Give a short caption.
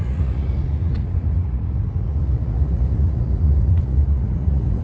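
Steady low rumble of a car's engine and tyres heard from inside the moving car's cabin.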